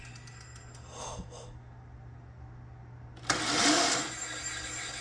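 Electric motor of a Razor MX400 mini bike converted to a 48-volt 2 kW kit, spinning the raised rear wheel through the stock chain in one short throttle burst about three and a half seconds in, a loud whir that rises briefly and dies away. Before it come a click and a few light ticks, over a steady low hum.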